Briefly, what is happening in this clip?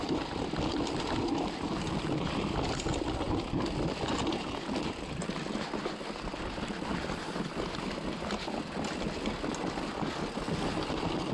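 Mountain bike riding over a rough stony trail: a continuous clatter of tyres on rocks and rattling bike parts, full of irregular knocks.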